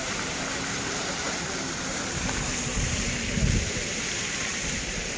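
Ground-level plaza fountain jets spraying and splashing onto wet paving, a steady hiss of falling water. A low thump comes about three and a half seconds in and is the loudest moment.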